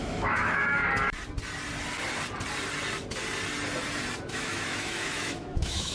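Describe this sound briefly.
Compressed-air paint spray gun spraying textured paint.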